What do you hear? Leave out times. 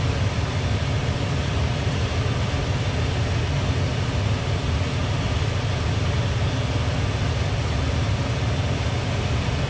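Goodman propane furnace's circulating blower fan running with a steady, loud whoosh, while the burners fail to light.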